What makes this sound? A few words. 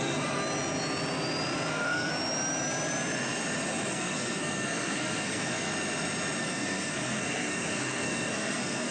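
CNC router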